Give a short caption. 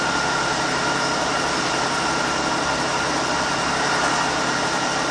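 Class 150 Sprinter diesel multiple unit heard from inside the passenger saloon: its underfloor Cummins diesel engine running steadily, with a low fast throb and a steady high-pitched hum over an even rumble.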